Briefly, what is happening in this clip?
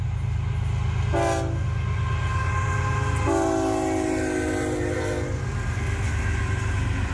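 Florida East Coast Railway freight train approaching with its diesel locomotives rumbling, growing louder as it nears.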